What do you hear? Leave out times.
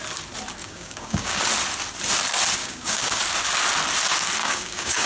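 Bubble wrap crinkling and rustling in irregular bursts as it is handled and pulled off a foundry crucible, with a few sharp crackles.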